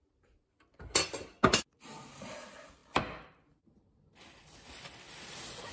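Wooden chopping board pulled from a dish rack and laid down: a few sharp knocks and clatters of wood on hard surfaces in the first half. Then plastic produce bag crinkling steadily near the end.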